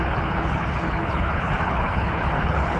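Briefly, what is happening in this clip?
Distant Airbus A330-300 jet engines (Rolls-Royce Trent 700) running as the airliner turns onto the runway, a steady rumble.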